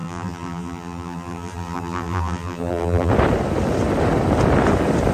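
Motorcycle under way on the road, its engine running with wind rushing over the microphone; the sound grows louder about three seconds in.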